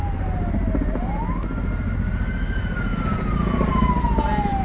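A wailing siren, its pitch sliding slowly down, sweeping quickly back up about a second in, then sliding slowly down again, over a steady low rumble.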